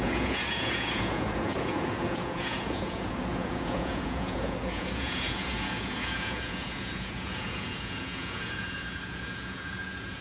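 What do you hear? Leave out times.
Providence and Worcester freight train's cars rolling past, steel wheels clattering and clanking with some squeal.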